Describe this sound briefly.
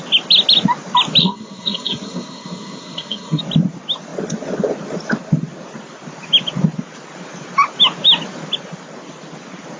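Newly hatched mallard ducklings peeping in quick runs of short, high notes.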